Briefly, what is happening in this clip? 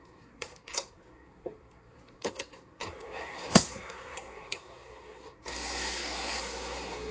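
Clinks and knocks as a glass is set under a Nespresso capsule coffee machine and the machine's lid is clicked shut.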